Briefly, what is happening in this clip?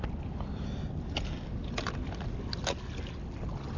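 Steady low wind rumble on the microphone at the waterside, broken by a few sharp clicks and taps.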